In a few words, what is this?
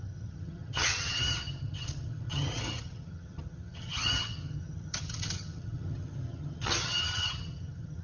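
power driver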